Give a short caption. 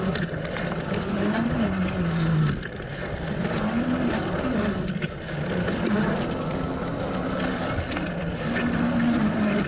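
Fat bike rolling over a packed-dirt forest trail: a steady rolling rush with a low hum that wavers up and down in pitch, and frequent small knocks and rattles from bumps.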